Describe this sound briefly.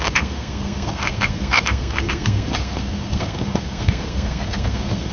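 A few faint snips of small scissors trimming ice-dubbing fibres on a fly.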